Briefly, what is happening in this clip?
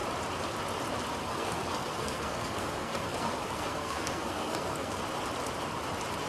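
Heavy rain falling steadily, a constant wash of noise dotted with scattered sharp drop taps.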